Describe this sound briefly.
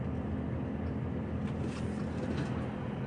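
Diesel engine of a heavy goods truck running under way, heard from inside the cab with steady road noise.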